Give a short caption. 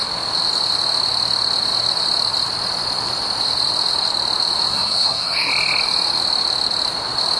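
Night chorus of frogs.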